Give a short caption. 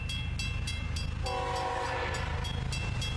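Air horn of a GE Evolution-series (GEVO) diesel locomotive sounding about seven blasts for the grade crossing as the train approaches. Under the horn.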